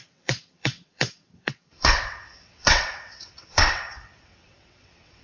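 Hatchet chopping into a dry, dead cedar round to split it: a quick run of seven light, sharp strikes about three a second, then three heavier, louder chops about a second apart.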